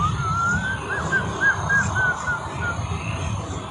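A high, whistle-like call: one rising note, then a run of short arched notes at about three a second, fading out near the end.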